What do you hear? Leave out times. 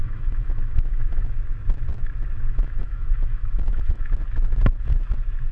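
Wind buffeting an action camera's microphone as a mountain bike rolls over a dirt trail, a steady low rumble with scattered sharp clicks.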